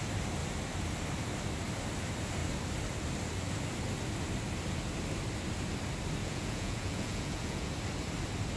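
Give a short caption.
Steady rush of white water cascading over boulders in a rocky mountain stream.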